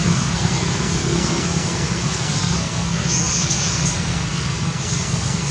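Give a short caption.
A steady low rumble of outdoor background noise.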